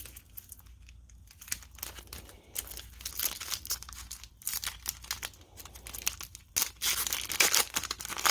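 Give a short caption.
Crinkling and tearing of a trading-card pack wrapper as it is opened and handled.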